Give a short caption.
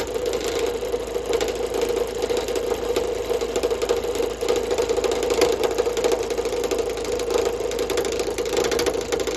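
Wood lathe running with a steady hum while the Sorby RS-3000 ornamental turning device's cutting head works in and out against the spinning wood, making a fast, rattling chatter.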